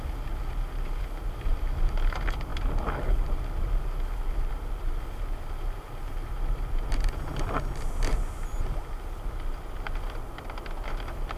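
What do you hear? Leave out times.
A vehicle driving.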